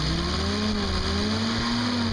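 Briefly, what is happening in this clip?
Turbocharged 1961 Jeep CJ5 134 ci F-head four-cylinder idling just after starting.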